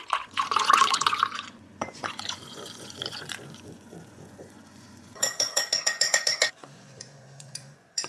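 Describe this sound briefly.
Kitchen sounds of matcha being made: liquid poured and running, a bamboo whisk brushing matcha briskly in a ceramic bowl, and scattered clicks and taps of utensils.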